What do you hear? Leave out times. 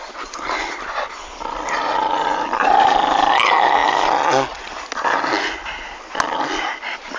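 Two Staffordshire bull terriers growling as they play-fight over a stick.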